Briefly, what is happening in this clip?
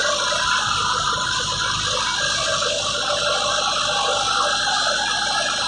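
Massey Ferguson 375 tractor's four-cylinder diesel engine running steadily under load while pulling an implement through the field, heard from the driver's seat with a dense mechanical rattle of gears and linkage.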